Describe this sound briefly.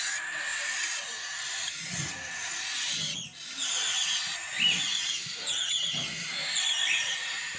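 Young budgerigars chirping: rapid, high, repeated chirps with short rising notes.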